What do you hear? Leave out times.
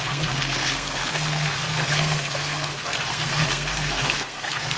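Creek water running and trickling over rocks, with the low hum of a 1993 Toyota 4Runner's engine at crawling revs that swells and fades as the truck picks its way over the rocks.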